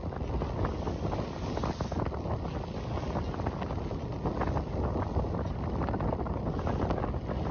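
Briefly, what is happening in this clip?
Wind buffeting the microphone aboard a yacht under way in a choppy sea, a loud steady rushing with the wash of waves.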